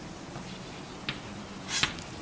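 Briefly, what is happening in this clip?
Pen writing on notebook paper: a few short, separate scratchy strokes.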